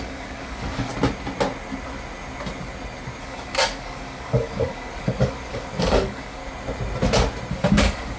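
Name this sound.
blender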